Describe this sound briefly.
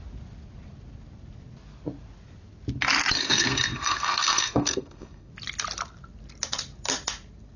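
Ice cubes crackling and clinking in a glass of iced coffee.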